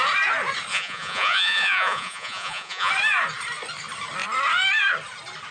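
Animals squealing during a fight between African wild dogs and a spotted hyena: three loud, drawn-out squeals, each rising then falling in pitch, about a second and a half apart, with fainter yelps between them.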